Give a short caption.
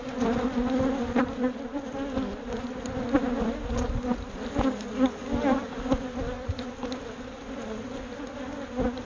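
Honey bees buzzing close around an open hive: a steady, dense drone from many bees in flight. Occasional clicks and knocks come from the wooden hive boxes and frames being handled.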